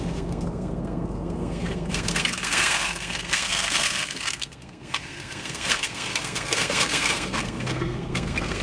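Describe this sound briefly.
Crumpled paper food wrapper being handled and scrunched: a crackling rustle that comes and goes in two stretches, over a steady low hum.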